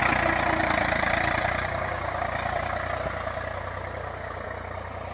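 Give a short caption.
Eicher 485 tractor's three-cylinder diesel engine running steadily while it pulls a tine cultivator through the soil.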